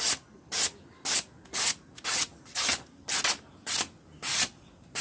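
A freshly sharpened steel knife blade, forged from a bearing race, slicing through a sheet of paper in about ten quick strokes, roughly two a second, each a short papery hiss. It is a sharpness test: the edge cuts the paper cleanly.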